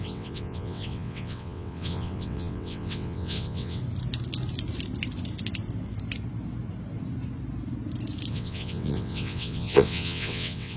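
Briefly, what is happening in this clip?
Water poured from a cooking pot over a dented plastic car bumper, splashing and dripping onto the ground in two long stretches.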